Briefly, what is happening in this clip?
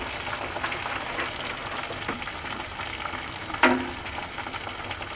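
Onion pieces sizzling in hot oil in a steel kadai, with a steel spatula now and then scraping against the pan as they are stirred.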